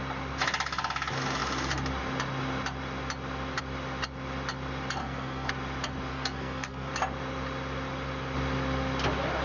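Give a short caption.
A diesel engine idles steadily throughout.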